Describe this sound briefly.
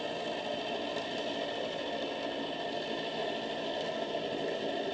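Steady underwater hum and hiss with a low mechanical drone, unchanging throughout, with no distinct events.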